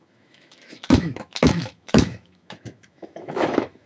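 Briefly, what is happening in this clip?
A compact disc being smashed: irregular sharp cracks and knocks, some in quick clusters, with short pauses between.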